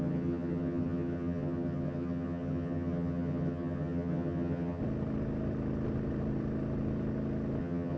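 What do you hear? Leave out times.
Triumph Scrambler 1200 XC's 1200 cc parallel-twin engine running steadily, holding nearly constant revs while the motorcycle cruises.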